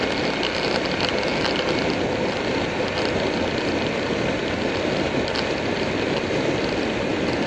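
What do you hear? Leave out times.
Steady rush of wind and road noise from a Buell 1125R motorcycle riding at an even speed, holding level throughout.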